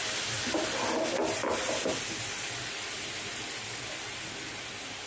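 Sugar and a little water sizzling in a non-stick frying pan as the syrup starts to bubble, a steady hiss that slowly fades. About a second in, four or five short knocks as the pan is shifted on the burner.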